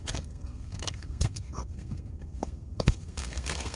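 Scattered sharp clicks and knocks with rustling as stones and concrete blocks are moved by hand, the sharpest knock about three seconds in.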